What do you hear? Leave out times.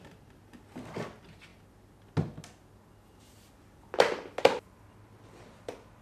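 Knocks and thuds of a tip-out shoe cabinet being handled and a pair of sneakers set down on a tiled floor: about five separate knocks.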